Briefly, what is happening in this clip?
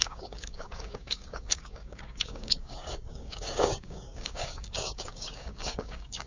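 Close-miked eating sounds.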